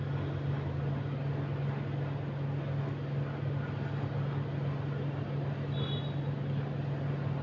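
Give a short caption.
Steady low mechanical hum with a faint noisy hiss over it.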